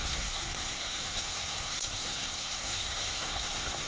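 Hot oil sizzling and crackling steadily in a steel kadai as radish pakoras deep-fry, with small scattered pops and one sharper pop about two seconds in.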